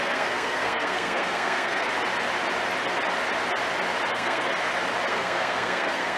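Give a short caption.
Aquarium filtration running: a steady, even water hiss with a faint low hum underneath.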